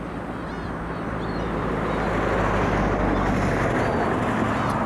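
A passing vehicle: a rushing noise that swells to a peak about two and a half seconds in and fades again, over a steady low engine hum. A few short bird chirps sound over it.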